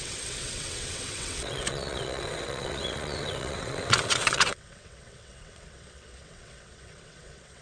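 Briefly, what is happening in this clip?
Steady hiss of a canister gas camping stove burning under a steel pot.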